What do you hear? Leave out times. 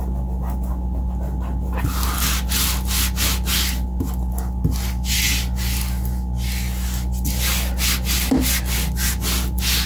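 Hands rubbing and pressing transfer paper down over a vinyl decal on a tabletop.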